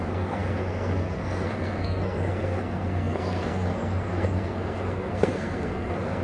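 Outdoor park ambience: a steady low rumble and hiss with faint, brief bird chirps, and a single sharp click about five seconds in.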